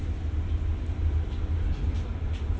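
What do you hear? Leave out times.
Diesel train standing at a station platform, a steady low rumble with a few faint clicks over it.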